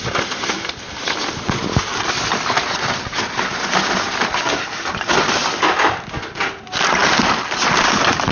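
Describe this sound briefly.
Foam packing peanuts rustling and clicking against each other as a ferret burrows and digs through a pile of them.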